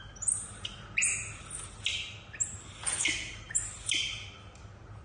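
An infant macaque crying: about four shrill, high-pitched cries in quick succession, each held high and then dropping sharply in pitch, with fainter cries near the end. It is crying for its absent mother.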